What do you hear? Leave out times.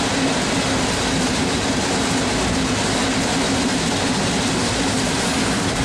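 Passenger train coaches rolling steadily on the rails, a continuous rumble and rush of noise heard at an open coach window.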